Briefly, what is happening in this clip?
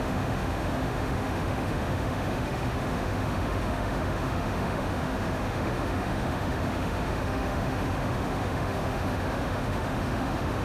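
Diesel engines of coupled locomotives, a 442 class and a yellow SSR unit, running steadily at close range, a loud even rumble with a low hum.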